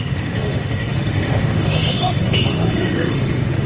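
Town street traffic: a steady low engine rumble from motorcycles and auto-rickshaws on the road, with people talking over it and two short high-pitched tones about two seconds in.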